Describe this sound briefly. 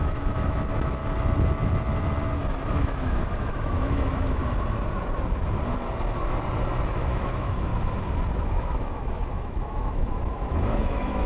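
Yamaha R15 V4's 155 cc single-cylinder four-stroke engine under way.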